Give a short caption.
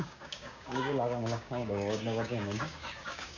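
A dog panting.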